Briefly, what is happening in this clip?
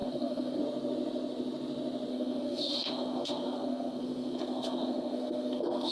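Stiff crinoline mesh being cut with scissors and handled.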